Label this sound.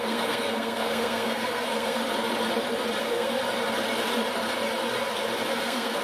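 band saw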